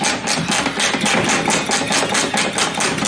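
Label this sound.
scrubbing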